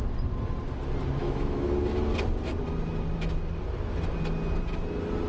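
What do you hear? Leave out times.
1965 Jaguar E-Type's straight-six running through a new straight-through Bell sport muffler, heard from inside the cabin while driving.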